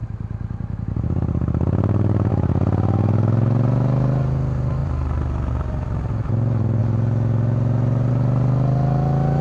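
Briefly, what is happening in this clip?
Yamaha MT-07's parallel-twin engine breathing through an Akrapovic carbon full-system exhaust, heard from the rider's seat as the bike accelerates through the gears.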